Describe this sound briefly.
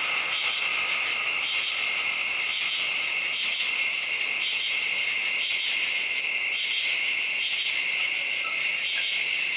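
Night insect chorus: crickets trilling in a steady shrill drone.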